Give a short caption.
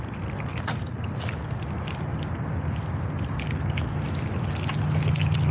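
Irish Setter rubber boots squelching and shifting in soft wet mud, with scattered sharp clicks and squishes as the feet move, over a steady low rumble.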